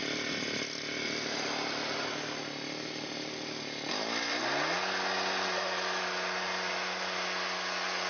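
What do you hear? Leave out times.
Gas-engine portable band sawmill running steadily at speed.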